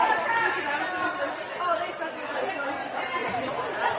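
Many overlapping voices of spectators and players chattering and calling out across an indoor arena, loudest at the start and easing off.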